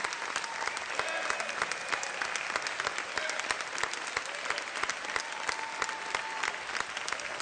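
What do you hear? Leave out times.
Audience applauding, with dense steady clapping and a few voices calling out underneath.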